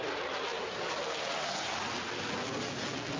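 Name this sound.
fighter jet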